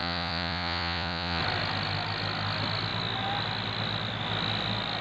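Diesel farm tractor engine running steadily under load while pulling a heavily loaded trailer of grain sacks.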